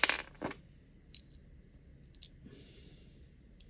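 Quick clatter of small hard parts and a hand tool being handled, a rapid run of clicks in the first second, then a few faint separate ticks and a light rustle.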